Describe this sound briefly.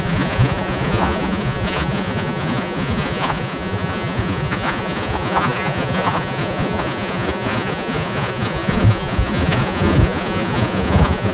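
Steady rain falling, with several low rolls of thunder.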